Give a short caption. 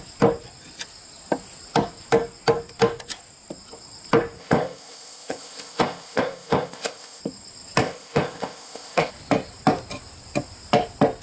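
Wooden mallet striking a steel chisel into a timber beam to cut a mortise.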